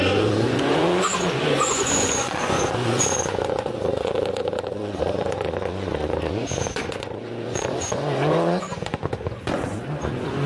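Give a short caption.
Mitsubishi Lancer Evolution's engine at high revs on the limit, its pitch climbing again and again as it accelerates between corners and holding high in between, with sharp cracks scattered through it.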